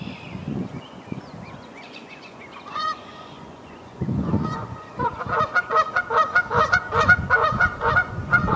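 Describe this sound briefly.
A flock of Canada geese honking, many calls overlapping in a rapid, continuous chorus.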